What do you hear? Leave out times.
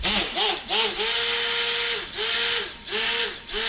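Stick (immersion) blender pulsed on and off in raw soap batter, about eight or nine short bursts, the first few brief and the later ones longer. Each burst has a motor whine that rises as it spins up and falls as it winds down, mixing colorant into the cold-process soap batter.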